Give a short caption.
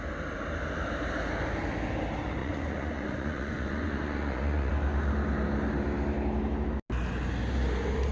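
A car engine running at a rally car park.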